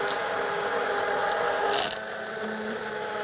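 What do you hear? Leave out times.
Electric stick (immersion) blender running in a glass bowl, blending eggs, yoghurt and milk into a smooth mix. A steady motor whine whose pitch shifts a few times.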